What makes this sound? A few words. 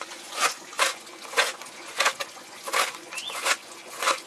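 water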